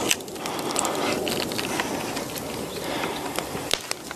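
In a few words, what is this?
knife carving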